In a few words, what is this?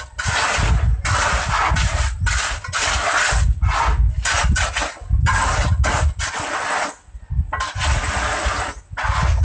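trowel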